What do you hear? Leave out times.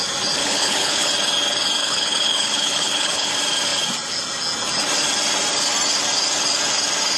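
Sheet feeder and printing machine running: a loud, steady mechanical noise with several steady high-pitched whines, dipping briefly a few times.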